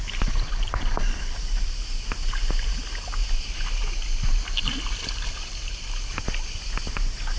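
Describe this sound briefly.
Sea kayak paddle strokes: the blade dipping into calm salt water.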